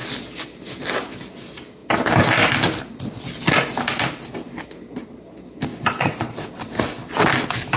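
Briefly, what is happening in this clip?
Tarot cards being handled and shuffled: irregular clicks and short papery rustles and snaps, coming in separate runs with quiet gaps between them.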